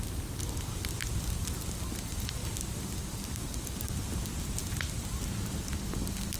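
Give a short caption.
Wood campfire in a fire stand crackling, with sharp pops coming at irregular moments over a low steady rumble.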